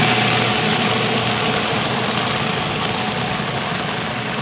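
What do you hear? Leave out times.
Electric paddlewheel aerator running.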